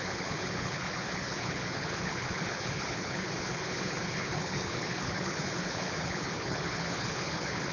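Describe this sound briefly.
Steady hiss of a compressed-air paint spray gun laying on a colour coat, over a constant low hum.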